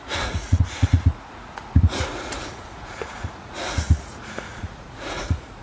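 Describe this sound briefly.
A man breathing hard in heavy puffs as he climbs steep concrete steps, out of breath from the ascent. Dull thuds of his footsteps on the steps come through under the breathing.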